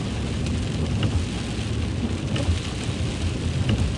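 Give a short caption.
Very heavy rain pouring down steadily, with scattered sharp drop hits close by and a deep continuous rumble underneath.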